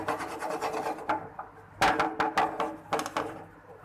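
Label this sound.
scraping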